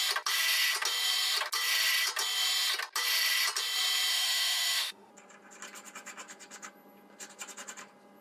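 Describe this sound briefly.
Metal lathe running with a steady hum.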